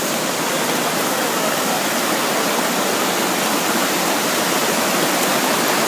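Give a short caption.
Forest stream running over rocks and small cascades: a steady rushing of water.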